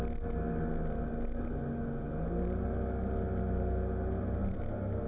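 Outboard motor on a large motorized river raft running steadily, its pitch shifting a little about halfway through, over the rush of fast brown river water.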